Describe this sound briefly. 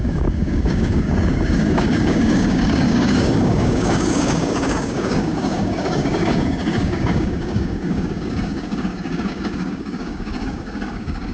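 Steam locomotive 45627 Sierra Leone, an LMS Jubilee class 4-6-0, running through on the main line.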